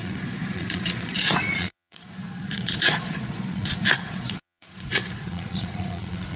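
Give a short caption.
Steel cleaver slicing shallots on a wooden chopping block: a few separate sharp knocks of the blade striking the wood at an uneven pace, over a low steady hum.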